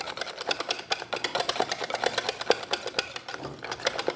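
A whisk whipping mashed potatoes in a stainless steel saucepan: rapid, continuous clicking and rattling as the whisk strikes the pot.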